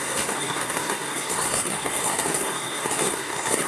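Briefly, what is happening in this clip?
Electric hand mixer running, its beaters whipping egg whites in a bowl. The motor whine rises as it starts, holds steady.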